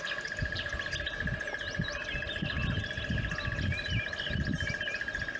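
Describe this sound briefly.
Many small birds chirping and trilling in a dawn-chorus-like ambience over a steady high-pitched whine.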